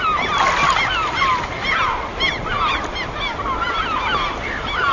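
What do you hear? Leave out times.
A large flock of birds calling without pause, many short falling calls overlapping one another, fairly faint.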